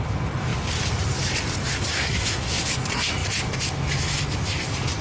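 Soft irregular rustling and scratching from hands working at a small packet, over a faint steady low hum.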